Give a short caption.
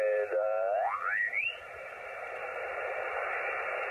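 Yaesu FT-897 transceiver's receiver audio while its dial is tuned across the 40-metre amateur band in lower sideband: steady band hiss, with sideband voice signals sliding in pitch as the dial passes them.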